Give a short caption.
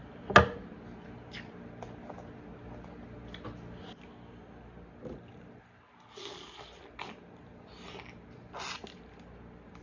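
Close-up mouth sounds of eating king crab meat dipped in sauce: wet chewing, smacking and squishing, with scattered clicks.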